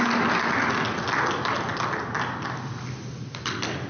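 Audience applause dying away, fading out steadily, with a few scattered last claps near the end.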